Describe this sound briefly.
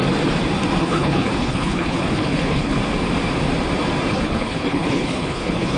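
Steady low rumble of an empty CSX coal train's hopper cars rolling past on the rails.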